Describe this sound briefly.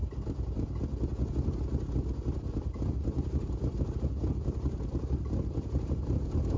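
Volkswagen Mk4 Jetta's 1.9 TDI (ALH) four-cylinder turbodiesel on a cold start.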